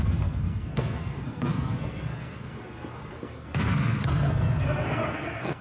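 Volleyballs being struck and bouncing on a hardwood gym floor: sharp smacks every second or so, the loudest pair about three and a half seconds in, in a large echoing gym.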